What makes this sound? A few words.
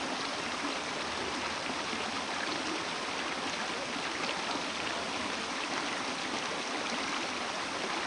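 running water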